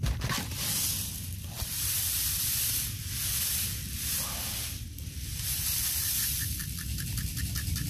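Pelleted lettuce seeds rattling and sliding in a plastic plate seeder as it is tilted and shaken, in hissy swells about once a second. Near the end comes a quick run of light ticks, about seven a second, and a couple of sharp knocks come right at the start.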